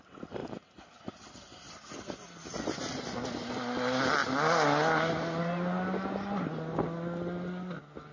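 Rally car engine growing louder as the car comes through a hairpin, loudest about halfway, then accelerating away with a rising note that steps down at a gear change.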